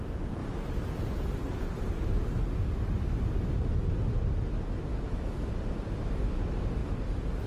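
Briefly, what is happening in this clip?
Steady wind buffeting the microphone, with a continuous wash of waves and water underneath.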